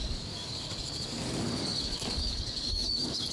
Hundreds of swallows nest in the ancient walls of the Medina
They wake you up at dawn
Recorded on a rooftop, with a Zoom H2
Fes, Morocco